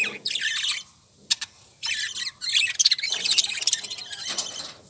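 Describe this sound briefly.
Budgerigars chirping and chattering in busy bursts of short, high calls with brief pauses between them.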